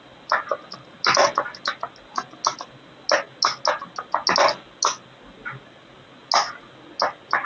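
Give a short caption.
Typing on a computer keyboard: faint, irregular key clicks in short runs with brief pauses between them.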